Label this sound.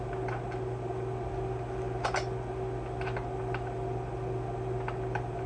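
hand tool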